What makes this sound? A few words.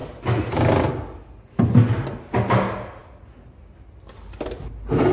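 cordless drill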